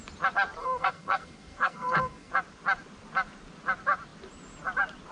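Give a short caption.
Waterfowl calling faintly.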